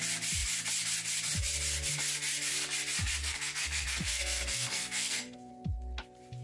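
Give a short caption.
Sanding pad rubbed by hand in rapid back-and-forth strokes over chalk-painted wood, lightly scuffing the blue top coat to let the brown layer beneath show through.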